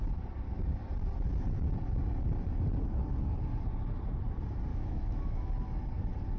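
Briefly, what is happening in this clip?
Wind buffeting the microphone over the steady engine and road noise of a Royal Enfield Himalayan's 411 cc single-cylinder engine cruising at highway speed.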